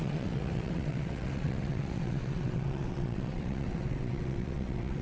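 Steady low drone of a large Sunflower car ferry's engines and machinery as the ship berths alongside the quay. A faint steady higher hum joins in about halfway through.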